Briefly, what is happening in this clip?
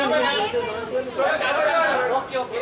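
Several people talking over one another: overlapping chatter of voices in a large room.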